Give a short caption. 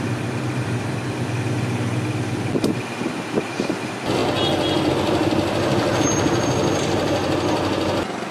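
A vehicle engine running steadily, its hum changing abruptly several times as separate clips are cut together.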